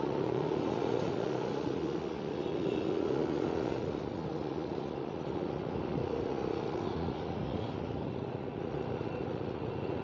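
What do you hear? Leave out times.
Motorcycle engine running under way in traffic, its pitch rising and falling a little, with wind rushing over the microphone.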